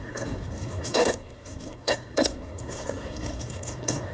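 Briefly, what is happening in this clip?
Kitchen tongs clicking and tapping against a frying pan at irregular intervals as pieces of fried fish are turned in the sauce.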